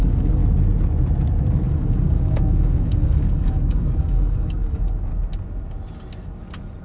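Low rumble of engine and road noise inside the cabin of a Fiat Fiorino van on the move. It eases off from about four and a half seconds in as the van slows almost to a stop.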